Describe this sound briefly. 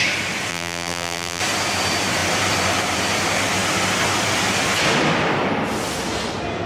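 B&W CM 884WS eight-cylinder two-stroke diesel engine being started.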